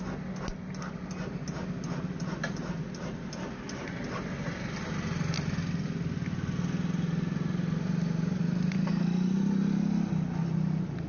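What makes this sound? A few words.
ignition switch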